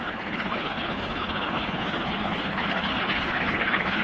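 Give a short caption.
Victorian Railways R class 4-6-4 steam locomotive R707 working a passenger train, its exhaust and running noise growing steadily louder as it approaches.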